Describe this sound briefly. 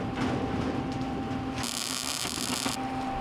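Arc welding.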